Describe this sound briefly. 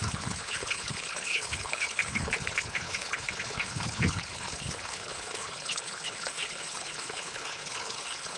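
Ditch water trickling.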